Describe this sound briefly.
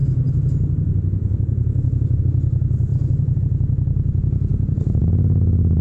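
Yamaha MT-07's parallel-twin engine running at low revs in slow traffic, its note rising and falling with the throttle.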